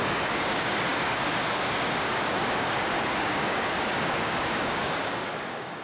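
Coupled E5 Hayabusa and E6 Komachi Shinkansen train passing through the station non-stop: a loud rushing noise that swells sharply as the train arrives, holds steady for about five seconds while the cars go by, then fades as the tail end draws away.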